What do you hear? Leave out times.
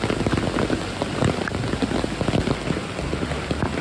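Steady rain.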